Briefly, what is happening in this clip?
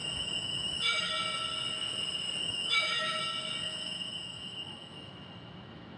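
Altar bell rung at the elevation of the chalice after the consecration.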